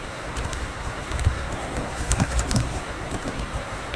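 Typing on a computer keyboard: a run of irregular key clicks over a steady background noise.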